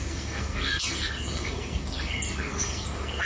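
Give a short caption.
Birdsong from several birds.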